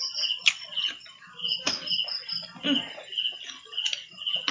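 Night insects chirping in a steady rhythm, about three short chirps a second, in two pitches. A few sharp clicks and knocks from plates and utensils at the table.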